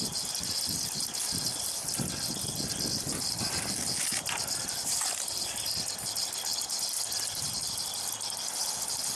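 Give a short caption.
Steel trowel scraping and spreading rapid-set mortar over a brick chimney top, a handful of short scrapes, over a steady outdoor hiss.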